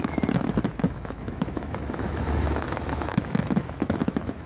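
A big fireworks display: a dense, continuous crackling and popping of many shells and fountains going off at once, over deep booms.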